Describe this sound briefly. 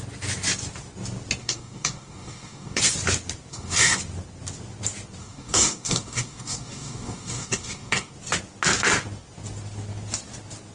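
Scattered clicks and rustles of a wrench and gloved hands working the pressure switch loose from a power steering high-pressure hose.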